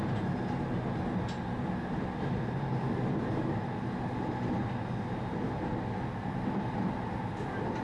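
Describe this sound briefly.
JR East 209 series 2100-subseries electric train running, heard from inside a passenger car: a steady rumble of wheels on rail with a thin motor whine and scattered clicks over rail joints.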